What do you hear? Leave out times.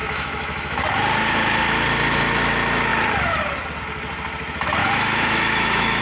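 Honda Activa 6G scooter's single-cylinder engine idling.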